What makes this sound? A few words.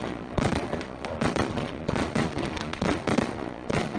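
fireworks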